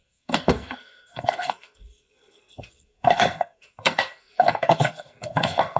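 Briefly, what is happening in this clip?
Wooden calendar date cubes being turned over and knocked into their wooden stand: a string of short wooden clacks and knocks in about six clusters.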